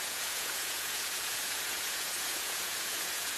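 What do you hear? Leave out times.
Steady, even hiss of background noise.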